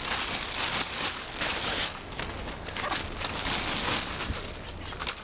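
Clear plastic bag crinkling as it is handled, in irregular crackly bursts.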